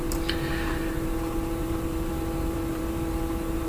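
Steady background hum, one constant tone with overtones, with two or three sharp clicks about half a second in.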